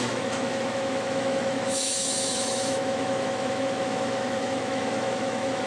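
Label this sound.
lathe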